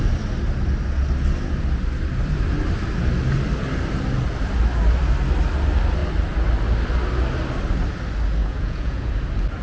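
Outdoor city background: wind buffeting the microphone in a low, gusty rumble, with the hum of distant traffic.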